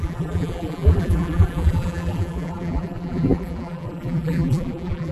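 Steady low rumble of city street traffic, with a single thump about three and a half seconds in.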